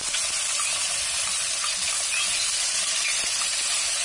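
Hot mustard oil sizzling in a metal kadhai, with a ladle stirring and scraping against the pan and small ticks, as finely chopped onions are tipped in.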